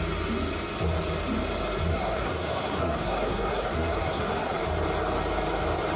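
Proxxon PD 250/e mini lathe running steadily while a drill in the tailstock chuck bores into the end of a spinning chromoly steel part, with a low throb about once a second.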